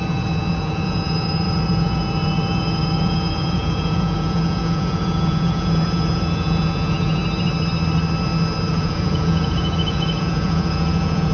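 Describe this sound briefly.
Robinson R66 helicopter in flight, heard from inside the cabin: a steady drone of the rotors under the high, even whine of its Rolls-Royce RR300 turbine engine.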